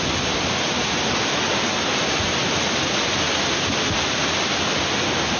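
Waterfall plunging into its rock pool: a steady, even rush of falling water.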